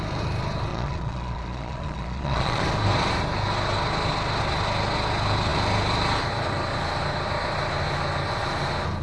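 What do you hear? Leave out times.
Small boat's engine running hard at speed, with water rushing past.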